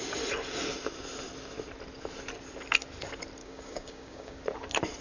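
Close-miked chewing of a mouthful of coney dog, a hot dog in a soft bun: quiet mouth noise with a few sharp wet clicks, the clearest about two and a half seconds in and near the end.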